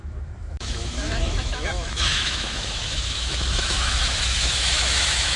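Fire hose jetting water into a pool inside a ring of sandbags: a steady rushing hiss that grows stronger about one and a half seconds in, with faint voices in the background.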